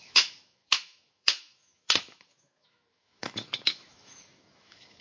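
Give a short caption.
Sharp metal-on-metal knocks as a bicycle pedal and crank are worked with a metal tool.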